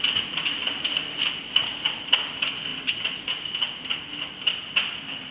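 Quick, irregular sharp clicks, about two or three a second, from a hand tool worked against the keel-to-hull joint of a sailboat on the hard. A steady high tone runs underneath.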